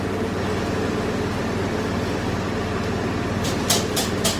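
Steady low background hum, with a quick run of four crinkles from a plastic snack packet being handled near the end.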